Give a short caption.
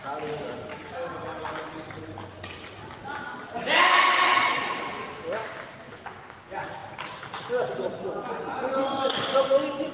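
Indoor badminton doubles rally: rackets strike the shuttlecock in sharp cracks at irregular intervals, with shoes squeaking briefly on the court and voices echoing in the hall.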